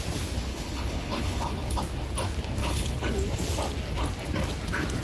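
A dog panting faintly as it trots along a dirt path, with soft, irregular steps that get louder near the end.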